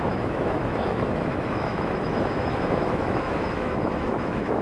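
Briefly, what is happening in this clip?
Distant jet airliner, a Boeing 737's turbofan engines, running as it rolls along the runway: a steady noisy rumble.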